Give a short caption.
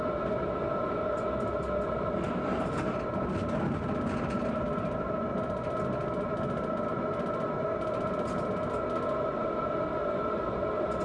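Tram running along its track, heard from inside the driver's cab: a steady whine over the rumble of wheels on rail.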